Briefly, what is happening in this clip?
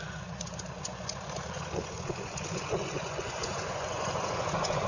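Piper Super Cub's engine and propeller droning as the plane flies low overhead.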